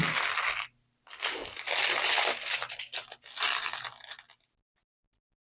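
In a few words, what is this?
plastic bag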